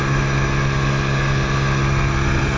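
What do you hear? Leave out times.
Quad bike (ATV) engine running under way across sand.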